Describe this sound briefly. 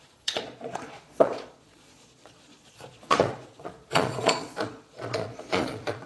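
Clunks, clicks and metallic knocks of a propshaft universal joint and its yoke being handled and pressed together in a steel bench vice, with the vice handle being wound. The sounds come in irregular clusters.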